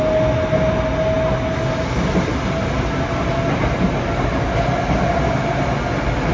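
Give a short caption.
Running noise inside a Yokohama Municipal Subway 3000S car with Mitsubishi IGBT-VVVF traction equipment: a steady rumble of wheels on rail, with a motor whine that rises slowly in pitch as the train gathers speed.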